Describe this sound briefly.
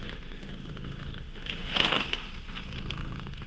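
Orange-and-white cat purring steadily close to the microphone while it is stroked on the head: the sign of a contented, relaxed cat.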